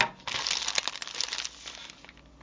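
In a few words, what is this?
baking paper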